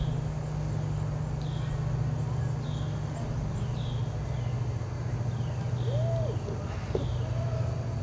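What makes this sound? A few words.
chirping animal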